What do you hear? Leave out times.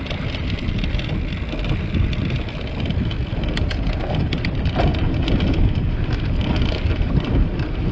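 Mountain bike ridden along a trail, heard from the rider's own camera: steady wind noise on the microphone over the rumble of the tyres, with scattered short clicks and knocks from the bike.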